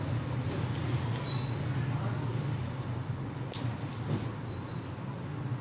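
Green cardamom pods being split open between the fingers: a few faint, thin clicks and crackles, the sharpest about three and a half seconds in, over a steady low hum.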